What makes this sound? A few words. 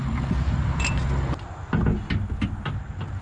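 ratchet wrench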